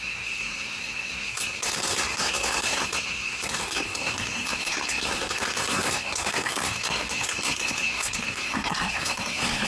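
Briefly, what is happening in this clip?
Frozen spinach frying in oil in a hot ridged grill pan on a gas stove.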